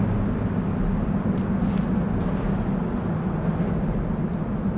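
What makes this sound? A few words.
road traffic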